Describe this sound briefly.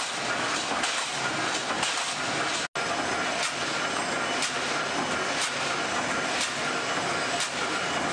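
Automatic can-making press stamping, a continuous run of sharp metal strikes over steady machine noise.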